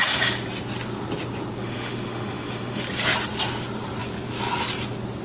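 Scissors cutting through fabric ribbon: a short rasping cut right at the start, then fainter snips about three seconds in, over a low steady hum.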